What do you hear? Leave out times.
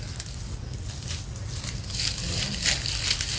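Dry fallen leaves crackling and rustling in irregular bursts.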